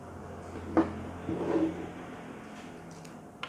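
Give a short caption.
Handling noise from a plastic audio recorder and handle grip being turned over in the hands: scattered light clicks and taps.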